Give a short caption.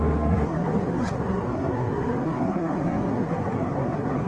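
Steady in-flight cabin noise inside an Airbus A319: the constant roar of its CFM56-5B5 jet engines and the airflow around the fuselage.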